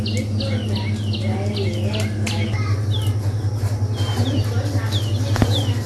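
A bird calling in short, repeated downward chirps, quick at first and then more spaced out, over a steady low hum. There is one sharp click about five and a half seconds in.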